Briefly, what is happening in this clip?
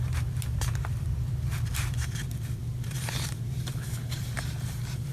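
Paper and card rustling and scraping as journal pieces are handled and tucked into place.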